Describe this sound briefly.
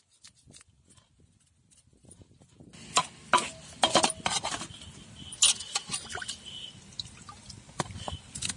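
Knife scraping the scales off a large whole fish lying in a metal basin, in quick repeated strokes.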